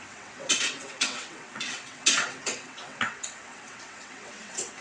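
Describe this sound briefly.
Metal cutlery clinking and scraping against plates and a serving dish: a scatter of short sharp clinks.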